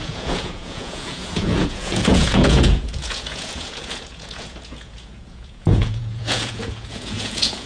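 Plastic wrap rustling loudly as a 40-pound desktop PC tower is lifted out of its cardboard carton, then one heavy thunk about two-thirds of the way through as the tower is set down on a desk, followed by light crinkling of the plastic.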